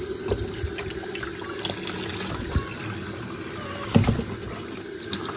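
Tap water running steadily into a sink, with a few light knocks and a louder thump about four seconds in.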